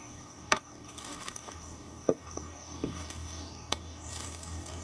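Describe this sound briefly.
Outdoor ambience: a steady high-pitched insect drone with birds chirping now and then, and a few sharp clicks.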